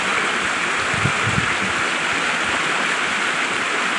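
Steady rushing of flowing water, like a stream, unbroken, with a few faint low thumps about one and a half seconds in.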